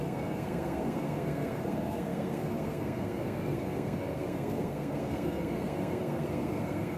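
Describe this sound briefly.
Loud, steady roaring machine noise with a faint high steady whine, broken by a few short sharp knocks.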